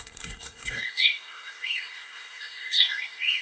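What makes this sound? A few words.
frogs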